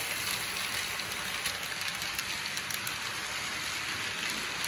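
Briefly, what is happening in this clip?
HO scale freight cars rolling along model track: a steady rattling hiss of small metal wheels on the rails, with a low hum underneath.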